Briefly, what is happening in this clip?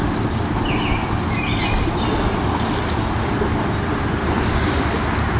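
Steady rumbling background noise with hiss, even throughout.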